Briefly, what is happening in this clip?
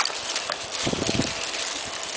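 Plastic treat packaging rustling and crinkling in short, irregular bursts as it is handled and opened.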